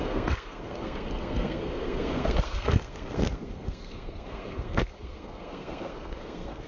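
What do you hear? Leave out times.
River water rushing and churning around a kayak running rough water, with kayak paddle strokes splashing.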